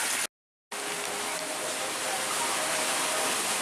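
Steady rushing noise of running water, with faint voices underneath; the sound cuts out completely for a moment about half a second in.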